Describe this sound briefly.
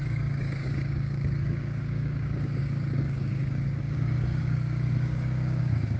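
ATV (quad bike) engine running steadily as it drives across grass, a low, even hum with little change in pitch.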